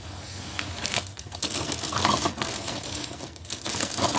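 Hard plastic action figures knocking and clicking together as they are handled and set down, a run of light uneven clatters.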